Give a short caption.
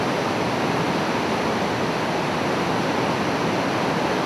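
Floodwater of the Oxtongue River rushing through its rapids: a steady, unbroken rush of churning whitewater.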